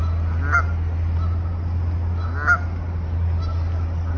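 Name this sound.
goose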